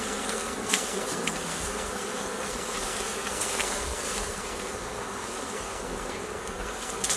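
Many wild bees buzzing steadily around their nest in the bamboo, with a few short snaps or rustles of stems and leaves about half a second in and near the end.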